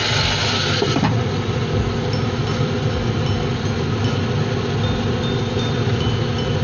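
Saucepan of chicken wings boiling steadily, with a clink about half a second in as the glass lid is set on, after which the hiss grows softer.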